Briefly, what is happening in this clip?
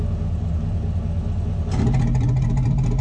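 GMC 2500 pickup idling with its exhaust flowing through an electric exhaust cutout.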